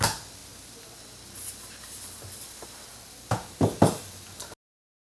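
Handling noise as the battery pack is lifted out of a Roborock S6 robot vacuum's underside: a knock just after the start, a low steady hum, then three quick clunks about three seconds in. The sound cuts off suddenly near the end.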